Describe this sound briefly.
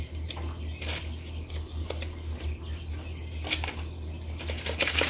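White button quails scratching and pecking in loose grain bedding over newspaper: scattered rustling, crinkling and light ticks at irregular moments, over a steady low hum.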